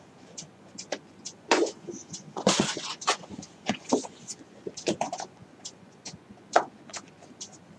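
Paper wall calendar page being lifted and flipped over: faint scattered ticks and taps of the paper, with a louder rustle of the page about two and a half seconds in.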